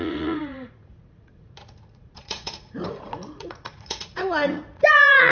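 A voice sounds briefly at the start. About two seconds in come sharp plastic clicks and clatter, a Connect 4 disc dropping down the grid, mixed with voices, and a voice rises to a squeal near the end.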